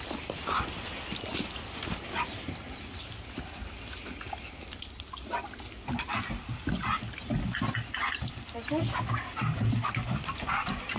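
A dog searching by scent, sniffing in short bursts. Its paws and a person's footsteps make scattered knocks and scrapes on stone steps and hollow wooden porch boards, busier in the second half.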